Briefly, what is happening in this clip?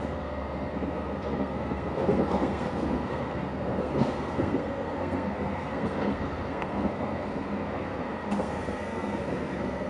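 Moving train heard from inside the carriage: a steady rumble and hum of wheels running on the rails.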